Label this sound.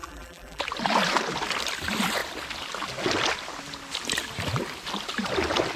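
kayak paddling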